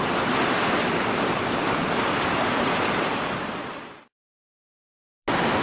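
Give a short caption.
Steady rush of fast-flowing water.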